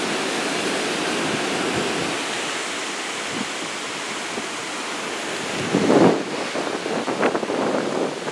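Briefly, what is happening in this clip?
Ocean surf washing in onto the beach below, with wind rushing over the microphone.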